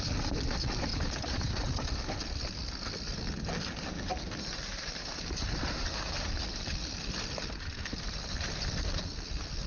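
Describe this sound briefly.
Mountain bike ridden over a rough trail: continuous tyre and rattle noise that swells and fades in waves, with a few sharp knocks along the way.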